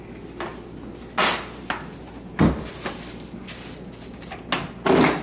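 Plastic cling wrap being pulled from its box and stretched over a metal sheet pan: a handful of short crinkling rustles, the loudest about four and a half seconds in.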